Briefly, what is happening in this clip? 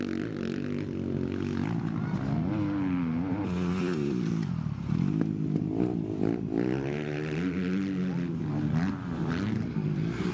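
Motocross dirt bike engines racing, several at once, their pitch rising and falling over and over as the riders open and close the throttle and shift through the gears.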